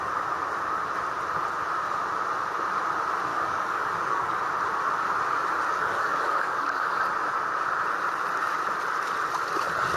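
Ocean surf breaking and washing up the shore, a steady rushing noise with no breaks.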